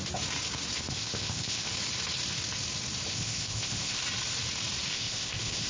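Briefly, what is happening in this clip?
Onions sizzling in hot oil in a pot as they are sautéed, with a steady frying hiss. A wooden spatula stirs them, with small scrapes and taps against the pot now and then.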